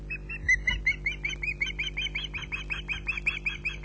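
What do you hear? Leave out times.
Osprey calling at the nest.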